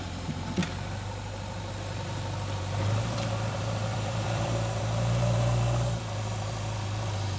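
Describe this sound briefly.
JCB backhoe loader's diesel engine running under load as its front bucket pushes soil, the engine note rising and falling.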